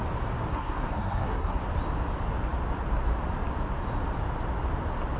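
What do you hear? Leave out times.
Steady city ambience: a constant low rumble of distant traffic.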